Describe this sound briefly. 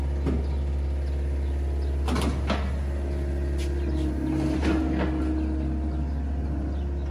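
Engine of a farm machine idling steadily in a low hum.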